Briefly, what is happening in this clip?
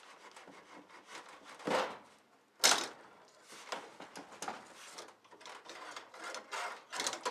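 Wire coat hanger pushed through the wedged-open top gap of a closed sectional garage door, scraping and tapping against the door and wooden header as it fishes for the opener's emergency release. Irregular clicks and rubs.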